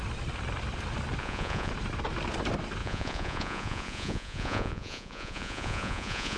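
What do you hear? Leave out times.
Mountain bike riding fast down a dirt trail: constant wind buffeting the microphone over the tyres rumbling on the dirt, with the bike rattling and knocking over bumps.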